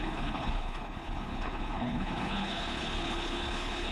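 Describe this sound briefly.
Hobby stock race car's engine heard from inside the car at racing speed, loud throughout, its pitch rising and falling over and over as it accelerates and lifts around the oval.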